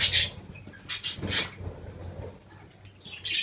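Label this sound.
budgie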